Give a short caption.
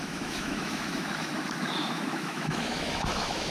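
Small rocky brook rushing and splashing over stones, swollen with spring water: a steady rushing noise.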